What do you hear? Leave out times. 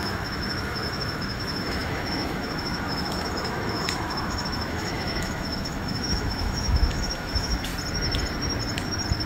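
Crickets chirping: a steady, high, finely pulsing trill.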